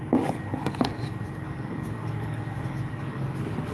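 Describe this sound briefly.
Plastic massage-gun attachment heads clicking and knocking as they are handled in their cardboard box.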